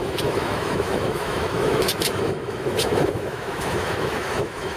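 Steady wind buffeting on the microphone mixed with road rumble from the moving camera, with a few short rattles or clicks about halfway through.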